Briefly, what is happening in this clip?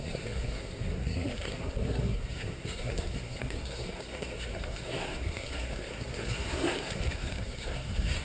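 Tisa cross-country skis sliding and swishing over snow at a steady glide.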